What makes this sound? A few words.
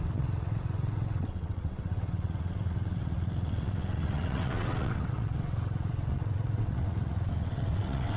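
vehicle engine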